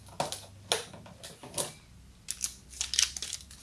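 Plastic packaging and foil Pokémon booster packs being handled, crinkling in short, irregular crackles.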